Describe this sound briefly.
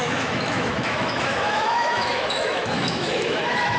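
Gymnasium game noise: crowd voices echoing in the hall and a basketball bouncing during play.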